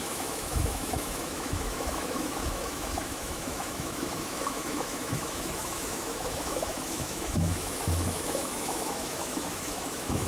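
Steady, even outdoor hiss, with a few brief low rumbles, the strongest about seven seconds in.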